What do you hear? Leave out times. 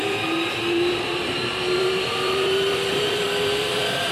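Keikyu 1500 series electric train's Mitsubishi VVVF inverter and traction motors whining, several tones slowly rising in pitch as the train gathers speed, over the rumble of running on the rails.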